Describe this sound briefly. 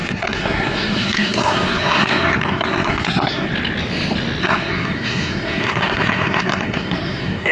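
Handfuls of burley pellets being scooped from a plastic tub and tossed into the water: an irregular scatter of short clicks and taps as the pellets rattle in the tub and drop in.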